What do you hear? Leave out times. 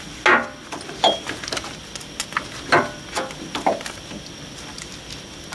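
Scattered clinks, clicks and rustles of gloved hands handling a Western Suburbanite snowplow's mount hardware and wiring harness.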